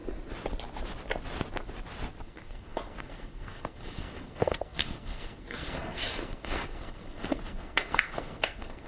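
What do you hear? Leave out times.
A person eating soft baked pastry: chewing, wet mouth sounds, lip smacks and finger licking, in many short clicks.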